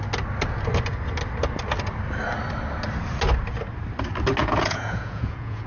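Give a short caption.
Inside a car.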